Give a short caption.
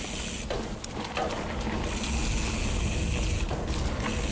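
Mountain bike ride heard from the bike: the Hope Pro 4 rear hub's freewheel buzzes high whenever the rider coasts, in stretches broken off when pedalling resumes. Under it the tyres rumble over the dirt trail, with frequent clicks and rattles from the bike.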